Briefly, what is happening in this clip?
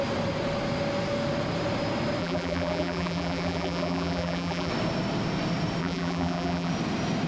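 Nagoya subway train on the Meikō Line running between stations, heard from inside the car.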